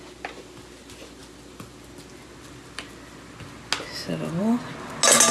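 A few faint ticks and scrapes, then about a second before the end a sudden loud metallic clang with a brief ring, as an aluminium sheet pan is knocked or set down.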